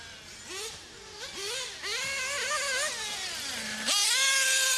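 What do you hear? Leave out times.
Nitro RC buggy engines racing, their whine rising and falling as they rev through the corners.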